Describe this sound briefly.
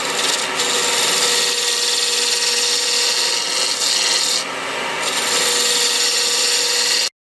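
Wood lathe spinning a segmented wooden ring while a hand-held chisel hollows out its inside, giving a steady scraping cut.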